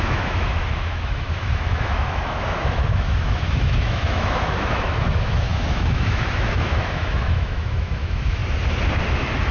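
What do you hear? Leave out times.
Small waves washing up on a sandy beach.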